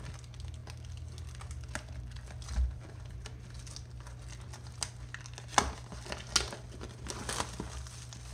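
Clear plastic shrink-wrap being torn and peeled off a cardboard booster box: crinkling with scattered sharp crackles, loudest from about halfway through.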